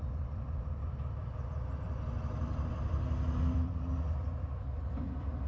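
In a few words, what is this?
diesel locomotive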